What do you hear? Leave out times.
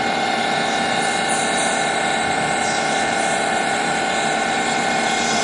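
DI-ACRO No. 6 tube bender running.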